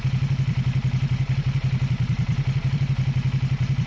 Sound effects > Other mechanisms, engines, machines
puhelin clip prätkä (3)
Description (Motorcycle) "Motorcycle Idling: distinctive clicking of desmodromic valves, moving pistons, rhythmic thumping exhaust. High-detail engine textures recorded from close proximity. Captured with a OnePlus Nord 3 in Klaukkala. The motorcycle recorded was a Ducati Supersport 2019."
Ducati, Motorcycle